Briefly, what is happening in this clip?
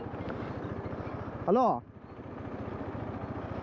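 Steady riding noise of a motorcycle under way, engine and rushing wind.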